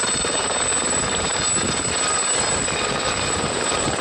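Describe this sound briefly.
Helicopter running steadily: a continuous rushing noise with a thin, steady high whine over it.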